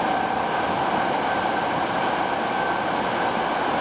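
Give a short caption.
Kobe City Subway 3000-series electric train running at a steady speed, heard from inside the car: a constant rush of wheel and running noise with a steady whine on top.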